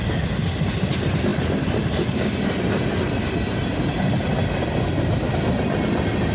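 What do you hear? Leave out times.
Mixed freight train of boxcars, tank cars and covered hoppers rolling past close by: a steady rumble with the clatter of steel wheels on the rails.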